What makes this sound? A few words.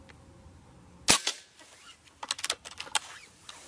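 air rifle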